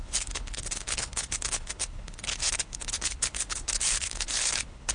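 Scratchy rubbing noise in many irregular short bursts, mostly high-pitched with little low end, pausing briefly near the end.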